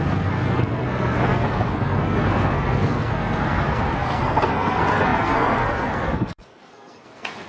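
Loud, steady street noise from road traffic, with a low rumble, cutting off suddenly near the end.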